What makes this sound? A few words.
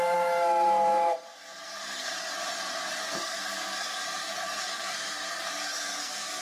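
steam locomotive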